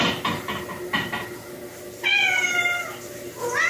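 Domestic cat meowing twice: one long meow about two seconds in and a shorter rising one near the end, after a few light knocks.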